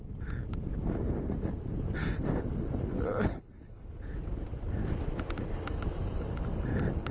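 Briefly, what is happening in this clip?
Motorcycle being ridden, its engine and road noise running steadily under heavy wind rumble on the microphone.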